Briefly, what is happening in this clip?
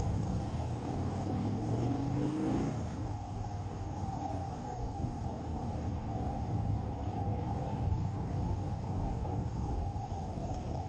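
Motorcycle engine running under way in a group ride, with a steady rush of wind noise.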